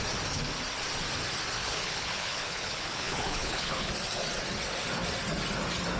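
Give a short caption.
Pressure washer spraying down an oil-covered tractor engine.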